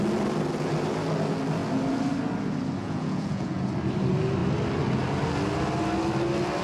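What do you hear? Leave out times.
A pack of modified race cars' V8 engines running around a short oval, their pitch rising and falling again and again as the cars accelerate off the turns and pass by.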